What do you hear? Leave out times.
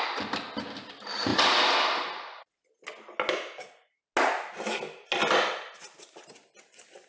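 Cordless brad nailer driving nails into a new pine stair riser.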